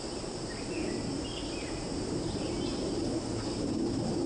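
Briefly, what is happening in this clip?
Steady outdoor drone of insects at two high pitches.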